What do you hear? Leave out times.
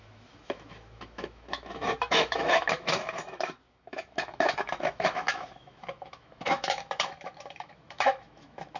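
Aluminium soft-drink can being dented, crumpled and torn open by hand: an irregular run of metallic crinkles, creaks and scrapes in bursts.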